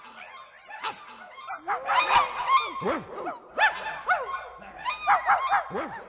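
Several dogs barking and yipping in quick, overlapping short calls.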